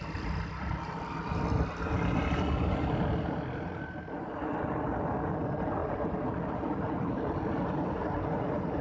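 Motorcycle riding along a road, its engine and road noise running continuously; the sound shifts about three and a half seconds in and then stays even.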